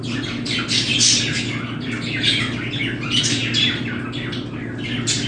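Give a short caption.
Budgerigars chirping.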